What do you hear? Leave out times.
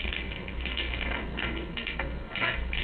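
A treat ball rattling and knocking as a small dog noses it across the carpet: a quick, irregular string of short rattles.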